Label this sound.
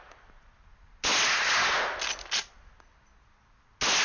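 rifle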